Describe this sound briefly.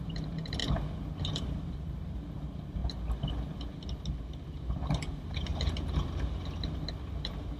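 A 1980 Toyota Corolla DX driving slowly, heard from inside the car: a steady low engine and road hum with scattered light knocks and rattles.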